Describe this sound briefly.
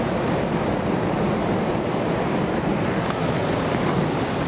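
Steady rush of flowing river water, with faint distant voices calling now and then.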